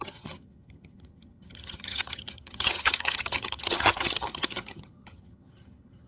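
A foil trading-card pack wrapper is torn open and crinkled in the hands. There is a crackling tear lasting about three seconds, with a few light handling clicks before it.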